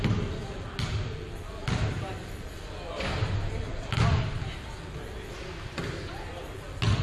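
Basketballs bouncing on a hardwood gym floor: about five separate thuds, irregularly spaced, each with a short echo in the hall.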